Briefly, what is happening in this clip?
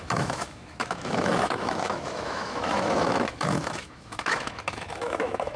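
Skateboard wheels rolling on pavement and concrete, broken by sharp clacks of the board popping, landing and striking ledges and banks, several times over.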